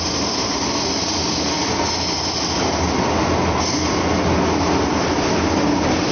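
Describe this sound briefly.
Interior running noise of an MTR M-Train (Metro-Cammell electric multiple unit) travelling at speed: a steady rumble and hum with high-pitched wheel squeal that shifts in pitch several times.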